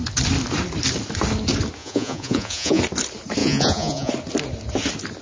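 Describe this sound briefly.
Footsteps of people walking, with irregular knocks and rustles.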